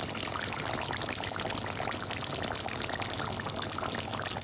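Chicken and bottle gourd curry simmering in a pan, the thick gravy bubbling and sizzling in a steady crackle of many small pops.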